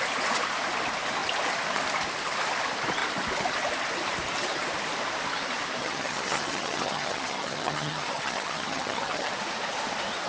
An Sanctóir, Ballydehob, Co. Cork, Ireland - World Listening Day 2020 - a sound collage from Ballydehob
A short soundwalk in the secluded nature reserve around the An Sanctóir Holistic Community Centre in the heart of West Cork. Take your ears for a walk. Walk and listen. Listen again. Live. Enjoy!
County Cork, Munster, Ireland, 18 July, ~15:00